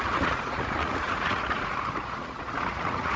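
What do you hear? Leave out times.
Wind and road noise from a vehicle moving along a highway.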